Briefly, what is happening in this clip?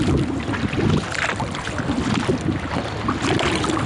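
Kayak being paddled across choppy lake water.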